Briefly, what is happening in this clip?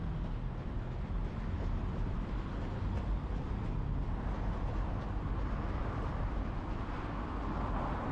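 City street traffic: a steady low rumble of road vehicles.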